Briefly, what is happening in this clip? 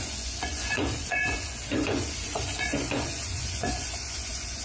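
Sliced onions sizzling in hot oil with cumin, mustard seeds and dried red chillies in a steel pot. A wooden spatula stirs them, knocking and scraping against the pot several times.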